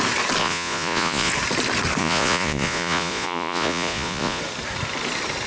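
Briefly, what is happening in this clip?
Mountain bike ridden down a rough trail: tyres rolling over rock and roots, with irregular knocks and rattles from the bike's frame and chain.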